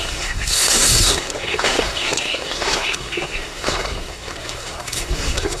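Water splashing and sloshing at the reed-lined shallows as a hooked silver carp is fought on a spinning rod, with many small clicks and a brief hiss about half a second in. Low rumbling gusts of wind on the microphone come near the start and again near the end.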